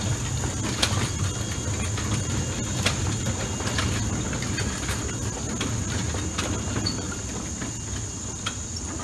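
Small two-foot-gauge electric steeple cab locomotive and gondola car rolling slowly over the track: a steady low rumble of wheels on rail with scattered clicks as they pass rail joints and switches, easing off near the end as the train moves away. A steady high insect drone sits over it.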